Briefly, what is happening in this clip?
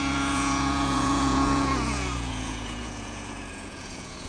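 Align T-Rex 700 radio-controlled helicopter flying aerobatics, its whine rising and falling in pitch as the throttle and rotor speed change.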